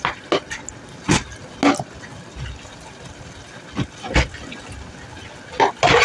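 A metal utensil clicking against a plastic container and a nonstick frying pan as pieces of starch-coated chicken breast are put into the pan. There are a handful of sharp, irregular clicks, then a short scraping rustle about five and a half seconds in.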